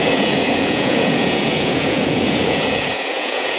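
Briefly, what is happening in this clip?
A JR Freight EF210 electric locomotive comes past hauling a long container freight train.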